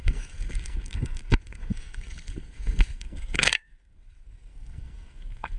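A hunting dog pushing through snowy standing corn, heard from a camera on its back: dry corn stalks and leaves rustle, crackle and snap against it while paws crunch in snow, with low thumps from its movement. A loud rasping scrape comes about three and a half seconds in, then it goes quieter.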